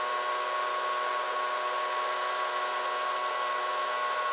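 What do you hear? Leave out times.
Homemade jet engine rig running at low speed: a loud, steady whine with several fixed pitches over a rushing hiss, unchanging throughout.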